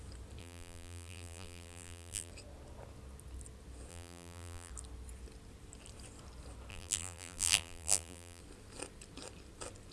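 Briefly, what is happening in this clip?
Close-miked chewing and biting of browned macaroni eaten from a metal spoon.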